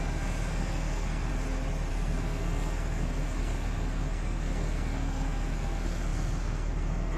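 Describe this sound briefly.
Volvo EC950E crawler excavator's diesel engine running steadily under load as it digs and swings, with a pitched drone that rises and falls in step with the work.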